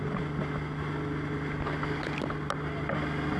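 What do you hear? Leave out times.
Motorboat engine running at a steady pace with a constant low drone, over the rush of water and wind.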